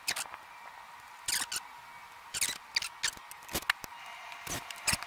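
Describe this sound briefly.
Nylon parachute cord being pulled and knotted by hand: short, scattered rustles and scrapes.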